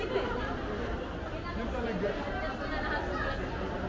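Crowd of shoppers chattering, many voices overlapping into a steady hubbub.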